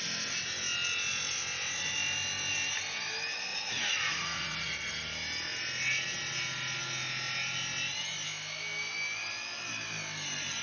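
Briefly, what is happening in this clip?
Electric woodworking power tool cutting wood, running continuously with a high whine that slowly wavers up and down in pitch.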